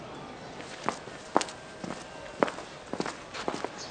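Footsteps on a hard surface: a few separate steps, spaced at first, then coming closer together near the end.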